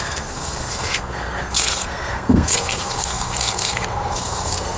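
Short spurts of aerosol rubber seal conditioner sprayed through a straw nozzle onto the rubber seal of an RV roof vent fan, heard as brief hisses several times, with handling rustles and a soft thump about two seconds in.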